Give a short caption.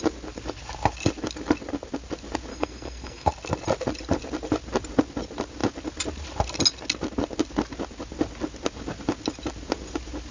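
Biting and chewing hard white chalk-like pieces close to the microphone.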